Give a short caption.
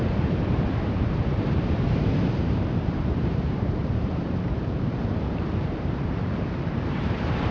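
Small waves washing onto a sandy shore, with wind rumbling on the microphone.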